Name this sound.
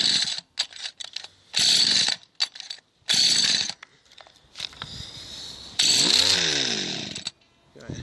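hedge cutter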